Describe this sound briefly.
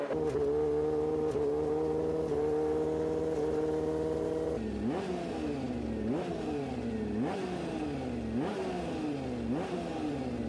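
Moto2 racing motorcycle's Honda CBR600RR-based four-cylinder four-stroke engine revved hard on a paddock stand through its racing exhaust. It holds steady high revs.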